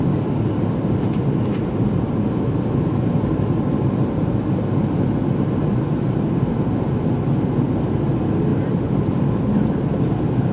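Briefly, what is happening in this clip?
Steady running noise of an E2-series Shinkansen train, heard inside the passenger cabin: a low rumble of wheels and running gear.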